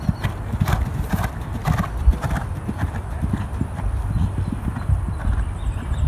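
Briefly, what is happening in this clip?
A horse cantering in a hunter round.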